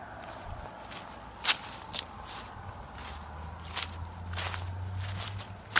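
Footsteps in grass, a few scattered steps, with a faint low hum underneath that comes up about halfway through.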